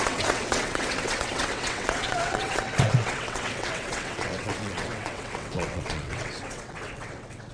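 Audience applause, hands clapping that thin out and fade toward the end, with one sharp thump about three seconds in.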